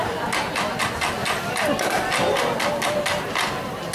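Marching band percussion playing a quick, even rhythm of sharp clicking strikes, about four to five a second, in a feature that uses metal trash cans as instruments.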